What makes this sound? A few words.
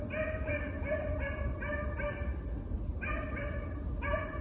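beagle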